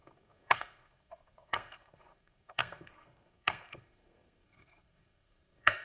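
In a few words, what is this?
memory slot latch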